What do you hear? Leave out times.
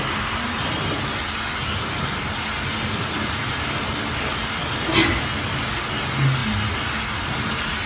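Hand-held hair dryer blowing steadily: a constant rush of air with a thin, high motor whine, aimed at a towel-wrapped pug puppy.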